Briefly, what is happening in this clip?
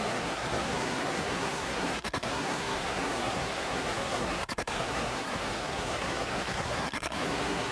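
Loud hiss of radio static from an analog FPV video receiver as the link breaks up.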